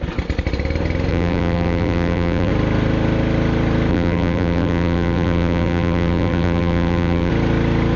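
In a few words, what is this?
lawn mower engine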